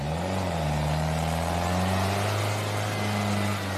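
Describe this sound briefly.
Wheeled farm tractor's engine revving up and down again and again while the tractor sits stuck in deep mud.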